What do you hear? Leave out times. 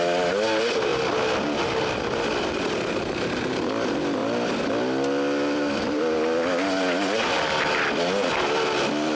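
KTM XC-W two-stroke enduro dirt bike engine under way, revving up and falling back again and again as the throttle is worked, with steady wind rush on the helmet microphone.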